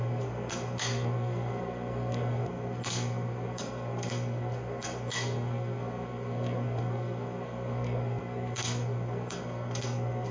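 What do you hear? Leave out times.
Aluminium lure-mold halves being fitted together and clamped with locking C-clamp pliers: a string of sharp metallic clicks and clacks, some in quick pairs, over a steady low hum.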